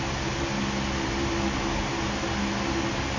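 Steady room tone: an even hiss with a faint, constant low hum underneath.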